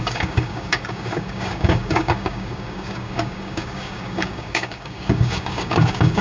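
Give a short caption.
Cardboard packaging and a plastic power strip being handled during unboxing.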